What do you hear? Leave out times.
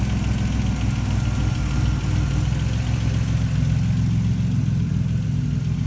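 Turbocharged 4.1-litre (274 cubic inch) stroker Buick V6 idling steadily, its even note sitting low.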